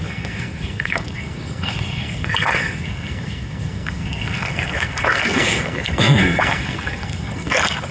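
Water splashing around a person wading and swimming in a shallow, muddy river: a few separate short splashes, the loudest about six seconds in.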